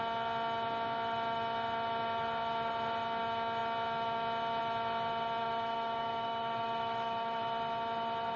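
Hardinge AHC turret lathe running at high spindle speed for a small drill, giving a steady, unchanging high-pitched machine whine.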